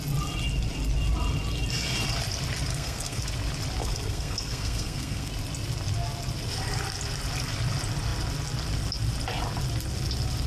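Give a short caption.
Moong-masoor dal dumplings (mangochiyan) deep-frying in hot oil in an iron kadai, a steady sizzle.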